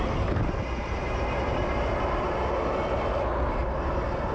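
Steady wind rush on the microphone of a moving electric bike, mixed with city traffic noise, with a strong low rumble.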